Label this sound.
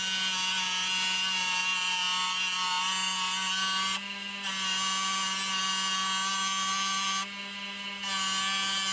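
bench grinder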